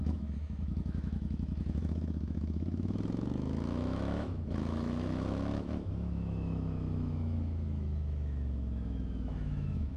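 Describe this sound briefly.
Royal Enfield Interceptor 650 parallel-twin, bored out to 865 cc, running through a loud Atom full-system exhaust while being ridden. It holds a steady note.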